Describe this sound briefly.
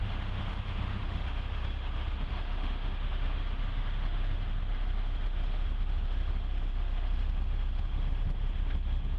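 Diesel engine of a 1989 Blue Bird school bus idling steadily.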